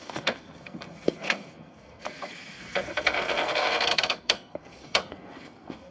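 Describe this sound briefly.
A van's roll-out awning being set up: its aluminium legs and support poles clicking and clanking as they are handled and fitted.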